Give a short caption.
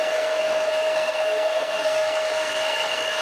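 Embraer 175's two CF34-8E turbofan engines running at taxi thrust as the jet rolls past.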